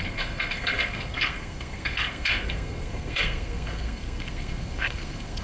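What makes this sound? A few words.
cargo rack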